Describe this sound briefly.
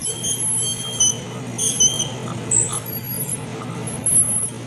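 Ultrasonic dental scaler whining in short, high-pitched spurts that start and stop as its tip scrapes tartar off the teeth.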